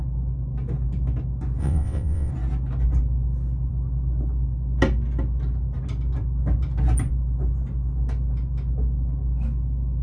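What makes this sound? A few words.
brazing torch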